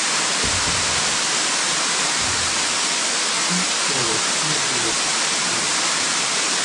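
Steady rushing of a waterfall's falling water, which cuts off suddenly near the end.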